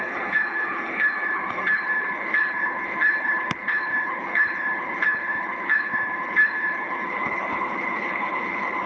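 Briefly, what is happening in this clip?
Sound system of an MTH O-gauge GE ES44AC model diesel locomotive.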